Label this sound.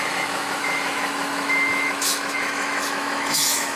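reversing beeper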